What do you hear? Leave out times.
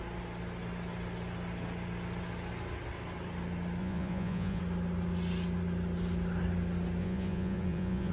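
Farm grain-handling machinery running with a steady hum while a stream of mixed bird seed pours from the hopper spout into an open-top container.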